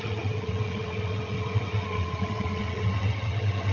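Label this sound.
truck engine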